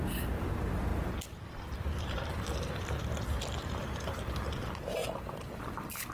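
From about one and a half seconds in, kimchi stew simmers in a metal mess tin over a portable gas burner, with a soft hiss and a few light metal clicks as the tin's lid is handled.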